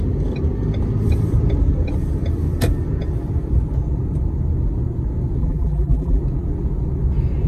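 Inside a moving car: steady low rumble of the engine and tyres on the road. There is a sharp click about two and a half seconds in.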